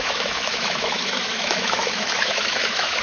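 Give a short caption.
Small forest brook trickling and splashing over rocks and stones, a steady light rush of water, with a few faint ticks now and then.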